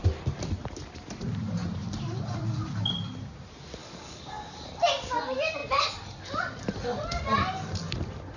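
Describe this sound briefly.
Children playing indoors.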